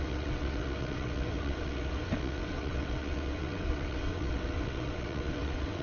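Steady background hiss with a low hum: room tone on a phone microphone, with one faint click about two and a half seconds in.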